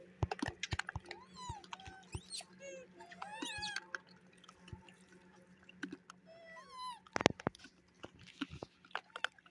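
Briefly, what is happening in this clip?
Scattered short chirping calls and a few sharp clicks.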